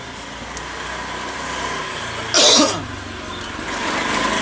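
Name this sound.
cough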